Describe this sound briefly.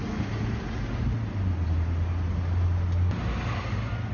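Steady low drone of an idling motor vehicle engine.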